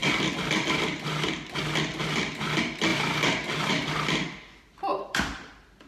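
Food processor motor running as it purees ripe avocados, with a steady hum and a regular knocking about three times a second. It stops about four and a half seconds in, followed by two sharp plastic clicks as the lid is taken off.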